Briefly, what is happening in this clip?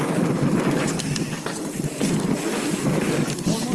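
Wind buffeting a helmet or handlebar camera's microphone as a Yeti SB4.5 mountain bike rides fast through dirt jumps, over the rumble of its knobby tyres on packed dirt. Short sharp clicks and rattles from the bike are scattered throughout.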